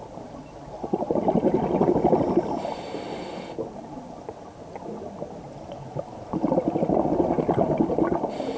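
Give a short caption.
A scuba diver breathing through an open-circuit regulator, heard underwater.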